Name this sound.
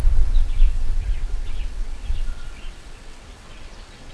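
birds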